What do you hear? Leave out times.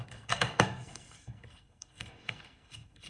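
Light clicks and rustles of hands handling the opened Beoplay S3 speaker's plastic housing and circuit boards while working the power supply board loose.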